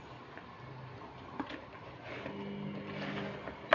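A hand squishing mutton chops through a thick yogurt marinade in a plastic bowl, with a short click about one and a half seconds in and a louder sharp knock near the end. A steady motor-like hum swells in the background through the second half.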